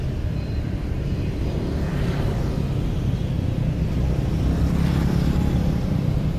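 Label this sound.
traffic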